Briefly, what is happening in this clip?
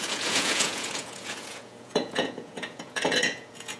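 A plastic bag of ice crinkling as it is handled.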